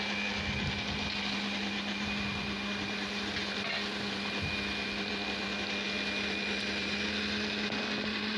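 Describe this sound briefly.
A steady machine hum holding one pitch throughout.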